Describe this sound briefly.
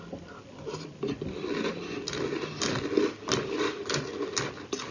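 A person chewing a mouthful of crunchy breakfast cereal, with many irregular soft crunches.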